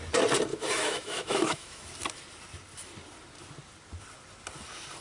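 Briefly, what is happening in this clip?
Handling noise from a Kodak No. 2 Cartridge Hawkeye box camera being closed: rubbing and scraping as the metal film holder slides into its leatherette-covered cardboard case, with small clicks and taps.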